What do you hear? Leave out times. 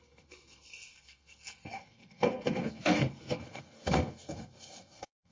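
Metal floor vent cover being worked and pushed into its floor opening: scraping and clattering of sheet metal against the duct and flooring.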